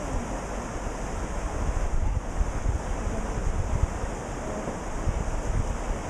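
Steady rushing noise with an uneven low rumble of wind buffeting the microphone.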